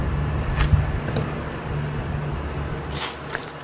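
Steady low hum of an outdoor air-conditioning condensing unit, weakening about three seconds in, with a brief rustle at about that point.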